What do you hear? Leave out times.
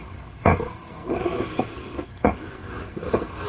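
A small metal bar knocking and scraping on a concrete floor, about five sharp knocks with gloved hands rustling and handling stiff rope in between.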